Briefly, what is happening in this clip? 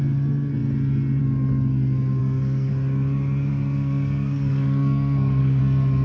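Buran snowmobile engine running steadily under way, heard from the passenger seat, with one unchanging engine note throughout.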